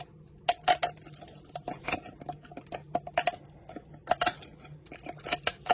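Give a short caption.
Needle-nose pliers breaking stiff white PETG 3D-print support material off a printed part: irregular sharp plastic clicks and cracks, often several in quick succession.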